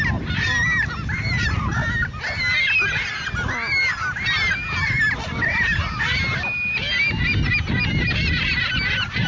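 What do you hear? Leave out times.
Dense chorus of a nesting waterbird colony, with many birds calling over one another at once in a continuous tangle of short, squawking calls. A low, uneven rumble runs underneath.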